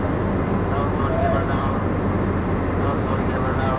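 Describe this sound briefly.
Steady low mechanical drone, like engines or machinery running, with distant voices calling out now and then.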